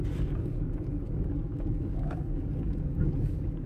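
Inside a moving car's cabin: a steady low rumble of engine and tyres on the road.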